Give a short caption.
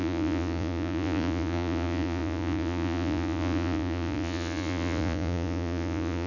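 Diesel engine of a knuckleboom log loader running steadily under hydraulic load, a constant low drone.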